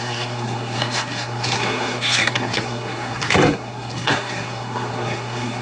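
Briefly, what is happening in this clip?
Scattered knocks, clicks and rubbing of hand tools and a serpentine belt being levered off its tensioner and pulleys.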